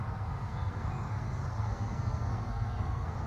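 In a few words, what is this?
bird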